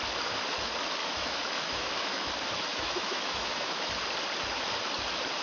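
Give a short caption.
Water of a shallow rocky stream running over stones: a steady, even rush.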